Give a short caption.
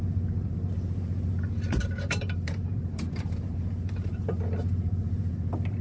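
Steady low drone of the fishing boat's engine running.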